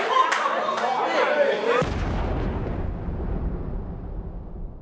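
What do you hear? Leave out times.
Crowd voices shouting and reacting, with sharp claps or knocks.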